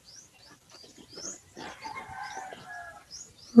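Small birds chirping repeatedly, short high chirps about three a second, with a fainter, longer call in the middle.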